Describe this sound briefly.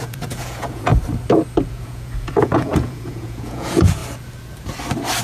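Scattered light knocks and taps.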